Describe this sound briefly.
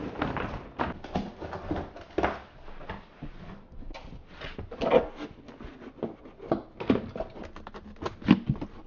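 Stiff plastic Ditra XL tile-underlay membrane being handled: irregular clicks, crinkles and rustles as the sheet is unrolled, laid down and pressed into place on the floor.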